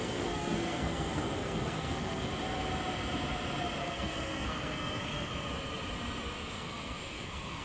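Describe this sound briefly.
Irish Rail 8520 class DART electric multiple unit braking to a stop at the platform, its running noise falling in pitch and fading.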